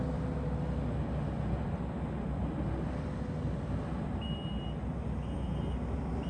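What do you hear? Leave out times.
Kubota SVL75-2 compact track loader's four-cylinder diesel engine running steadily under throttle as the machine moves about.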